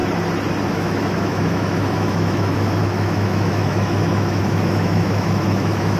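Mini rubber-roll rice mill running steadily while hulling paddy: a loud, even machine drone with a low hum and a rushing noise over it.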